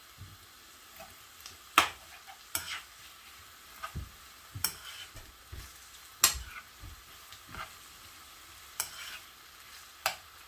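Metal spoon stirring okra and sweet peppers frying in a non-stick frying pan: irregular sharp clicks and scrapes of the spoon against the pan over a faint sizzle.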